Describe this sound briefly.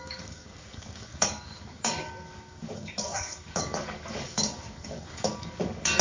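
A metal spoon stirring cashews and almonds as they roast in ghee in a stainless-steel kadai.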